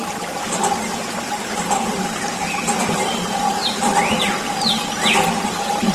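Water trickling and splashing from a clear plastic tube onto a sandy toy tractor, over a steady hum from a small water pump. A few short falling chirps sound in the background.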